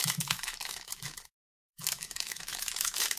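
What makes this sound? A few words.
card pack wrapper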